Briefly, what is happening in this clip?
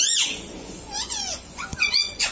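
Indian ringneck parakeet calling.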